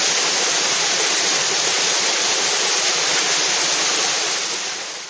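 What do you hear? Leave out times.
Small cascading waterfall splashing into a rock pool: a loud, steady rush of falling water.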